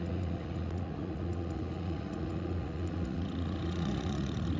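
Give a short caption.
Diesel engines of a combine harvester and a tractor running, straining to tow the mud-stuck tractor free.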